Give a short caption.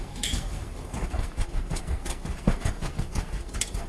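Footsteps on a bare floor, an uneven run of short knocks and thumps as a person walks.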